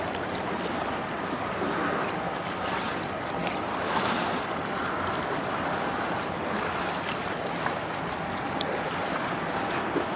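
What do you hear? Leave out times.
Steady waterfront noise: wind buffeting the microphone over a wash of water, with faint steady hums underneath.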